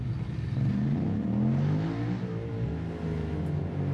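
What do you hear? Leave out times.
Engine noise heard from inside a car cabin: a steady low drone.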